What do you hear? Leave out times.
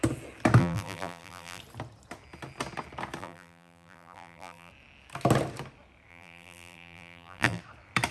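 Heat mats and their plastic-covered power cords being set down and arranged on a wooden table.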